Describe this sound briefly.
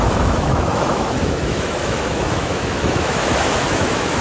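Floodwater rushing through a breach in a river dam: a steady, dense rush of pouring water and spray, with wind buffeting the microphone.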